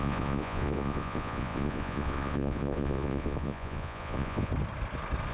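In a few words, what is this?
truck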